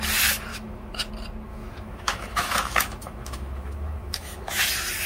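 Sheet of white paper being folded lengthwise by hand, its crease pressed and smoothed against the floor: faint paper rustling and sliding in a few short swishes, with a longer swish near the end.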